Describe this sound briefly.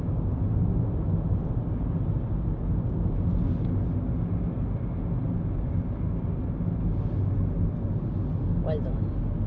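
Car driving at motorway speed: steady rumble of tyres and engine.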